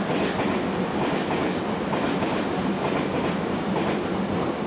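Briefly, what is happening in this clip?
Stationary Tobu 10000-series electric train's on-board equipment starting up during a startup test.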